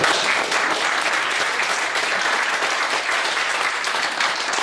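Audience applauding: many people clapping at once in a steady wash of claps.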